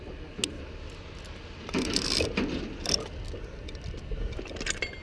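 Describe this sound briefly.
Steel chain and rigging hardware of a 3/4-ton chain hoist clinking and jangling as it is handled, over a steady low rumble.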